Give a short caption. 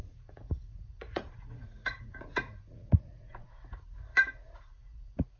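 Scattered knocks and clicks as a stripped aluminium AR upper receiver is picked up and turned over by hand on a table, a few of them light metallic clinks that ring briefly.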